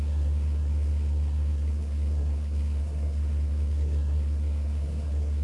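A steady low hum in the recording's background, with no speech.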